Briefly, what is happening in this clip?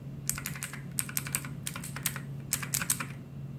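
Kailh Box White clicky mechanical keyboard switches, with their click-bar mechanism, being pressed on an unbuilt test board. First come separate key presses with short pauses.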